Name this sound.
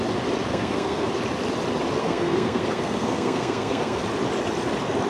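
stream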